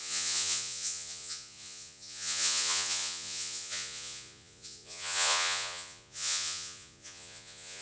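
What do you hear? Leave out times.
Crisp fried potato sev and murukku rustling and crackling as handfuls are scooped off a steel plate and dropped into a plastic jar, in repeated waves of dry crunching.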